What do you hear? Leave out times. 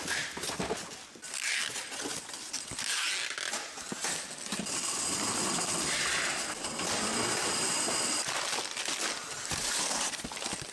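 Irregular clattering and clinking of hard objects, with many sharp knocks over a busy noisy din.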